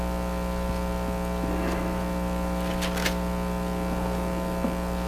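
Steady electrical mains hum, buzzy with a long ladder of overtones, as from a sound system or recording chain. A faint short rustle about two and a half seconds in.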